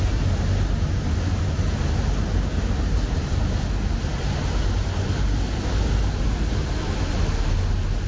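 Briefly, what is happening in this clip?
Steady low rumble of a passenger boat's engines under way, with wind buffeting the microphone.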